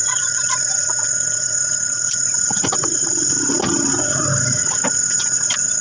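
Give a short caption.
A steady high insect drone.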